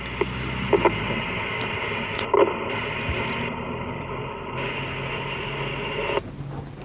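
Two-way radio static: a steady hiss that starts suddenly and cuts off about six seconds in, with a few sharp clicks around one and two seconds in.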